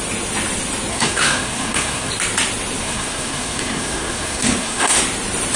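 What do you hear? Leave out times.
Self-adhesive vinyl sticker sheet being handled and trimmed with scissors on a cabinet door.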